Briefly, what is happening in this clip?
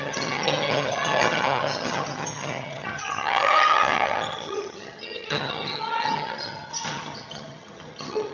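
A basketball bouncing on a hardwood gym floor as it is dribbled, among voices calling out almost continuously, echoing in a large sports hall.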